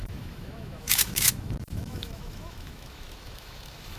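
Strong wind buffeting the microphone on an open boat deck, over the low rumble of the boat and choppy sea. There are two short hissing bursts a little over a second in.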